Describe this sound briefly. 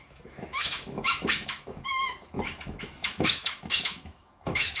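Bull terrier chewing a squeaky hot-dog toy.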